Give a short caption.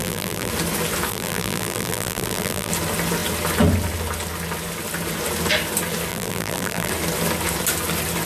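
Tomato and pig lung soup bubbling steadily at a simmer in a pan, with a low steady hum underneath. Wooden chopsticks stir it, with a few sharp knocks against the pan or its lid.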